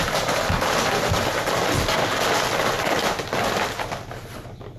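Dozens of plastic markers clattering and rattling as a hand stirs them around in a clear plastic bin, mixing them up. The clatter is continuous and dies away about four seconds in.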